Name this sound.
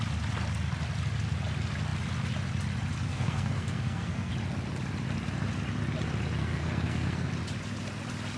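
river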